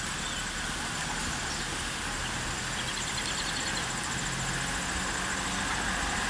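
Steady outdoor background noise with a low hum, and a faint high trill of short repeated notes about three seconds in.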